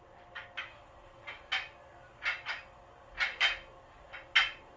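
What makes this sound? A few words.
breathing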